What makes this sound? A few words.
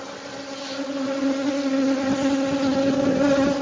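honeybee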